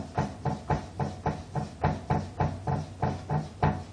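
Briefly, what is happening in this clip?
Tabby cat meowing at a closed wooden door, a couple of rising-and-falling meows.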